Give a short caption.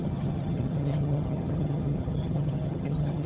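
Singapore MRT Circle Line train running through a tunnel, heard from inside the carriage: a steady low rumble with a constant hum and a few faint clicks.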